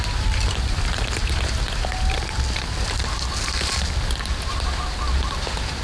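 Several cats crunching dry kibble from a metal tray: a dense, irregular run of sharp crunches and clicks over a low rumble.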